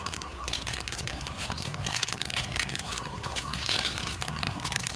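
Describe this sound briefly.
A puppy chewing and tearing at a foil-lined plastic snack wrapper, with irregular crinkling and crackling throughout.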